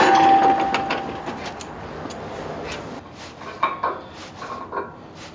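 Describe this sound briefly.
Sheet metal and steel tools clanking in a metalworking shop.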